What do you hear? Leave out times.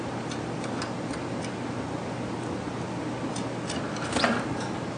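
Canaries moving about a wire cage and feeding at the food cups: scattered faint clicks and taps of beaks and claws on the bars and plastic cups.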